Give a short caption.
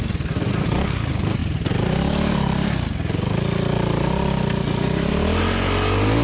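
2017 Honda Grom's single-cylinder 125 cc four-stroke engine running through an Arrow X-Kone exhaust, revving up and down as the bike rides a muddy trail.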